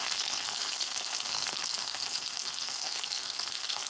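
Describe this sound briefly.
Coated chicken pieces for karaage shallow-frying in oil in a frying pan: a steady sizzle with fine crackles throughout.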